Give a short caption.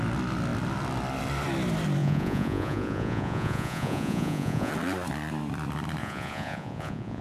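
Several motocross dirt bikes racing past, their engines revving up and falling back again and again as the riders work the throttle, often overlapping. Loud throughout.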